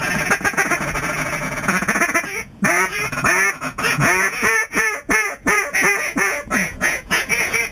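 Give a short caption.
Duck quacking: a fast run of chatter.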